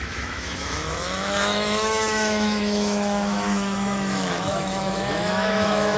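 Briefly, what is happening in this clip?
Engine of a giant-scale radio-controlled biplane in flight, its pitch repeatedly rising and falling with throttle changes and passes through manoeuvres.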